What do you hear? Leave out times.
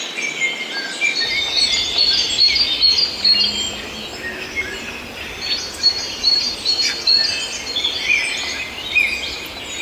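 Garden birdsong: several small songbirds chirping and singing, with rapid runs of repeated high trilling notes.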